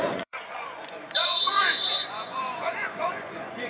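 Referee's whistle blown once, a steady shrill blast of just under a second starting about one and a half seconds in, over a murmur of voices and shouts from the sideline and stands.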